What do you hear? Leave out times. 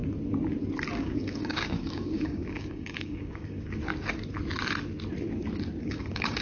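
A Labradoodle chewing raw horse meat with cartilage.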